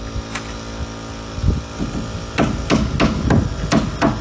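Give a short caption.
A framing nail gun fires nails through rafters into a wall's top plate.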